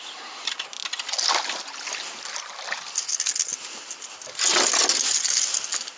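Handling noise as a small black bass is landed and lifted into a boat on a jerkbait: rustling and scattered light clicks, with a louder burst of rustling about five seconds in.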